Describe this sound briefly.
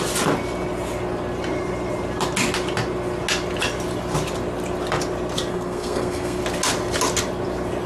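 Utility knife cutting through twin-wall polycarbonate sheet along a metal ruler.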